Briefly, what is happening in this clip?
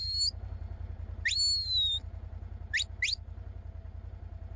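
Loud, shrill herding-whistle commands to a Border Collie working cattle. There are three groups.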